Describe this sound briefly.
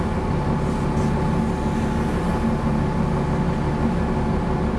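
Transbus Trident double-decker's Cummins ISCe diesel and Voith automatic gearbox running at a steady pace, heard from inside the passenger saloon: an even engine drone with a constant whine through it and no change of gear or revs.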